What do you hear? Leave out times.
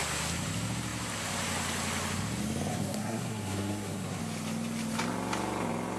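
Modified off-road 4x4's engine revving up and down repeatedly under load as it wades through a river and climbs a steep mud bank.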